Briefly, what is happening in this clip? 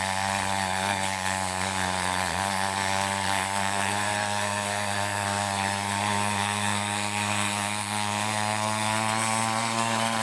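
Small petrol engine of a mini weeder (walk-behind tiller) running at high speed as its rotating tines dig through soil, the engine note sagging briefly a few times as the tines bite under load.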